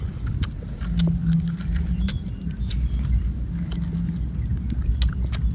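Mango being chewed and crunched close to the mic, with irregular sharp crunches several times a second.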